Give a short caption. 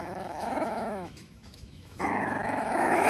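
A Rottweiler puppy growling and giving little squeaky yips at a person's hand, in three bouts with short pauses between.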